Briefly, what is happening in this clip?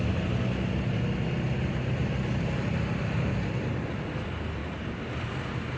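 Engine of an off-road side-by-side buggy running under way on a gravel road, heard from on board with steady road noise.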